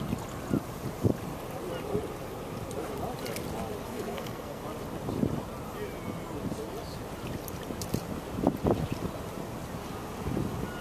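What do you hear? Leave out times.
Low, steady rumble of a slow-moving general cargo ship's engine, with wind buffeting the microphone in irregular gusts.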